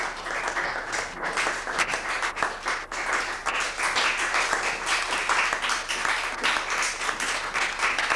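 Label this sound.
audience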